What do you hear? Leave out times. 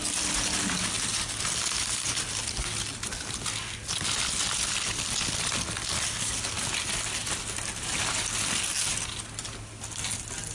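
Soft, irregular rustling and crinkling of basil leaves and stems as a budgie clambers through a potted basil plant.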